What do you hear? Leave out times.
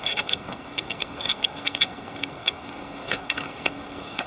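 Metal putty knife scraping and clicking against pine as it spreads and presses wood filler into knots, in short irregular strokes.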